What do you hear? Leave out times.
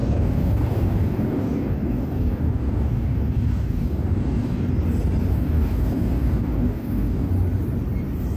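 BNSF double-stack intermodal freight train rolling past close by.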